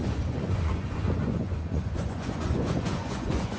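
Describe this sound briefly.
Freight cars of a long CSX manifest train rolling past close by: a steady rumble of steel wheels on rail, with clacks and knocks here and there as the wheels pass.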